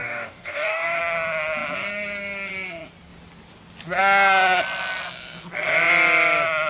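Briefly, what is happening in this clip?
Domestic sheep bleating, many calls from several animals at irregular intervals and sometimes overlapping, each call rising and falling in pitch.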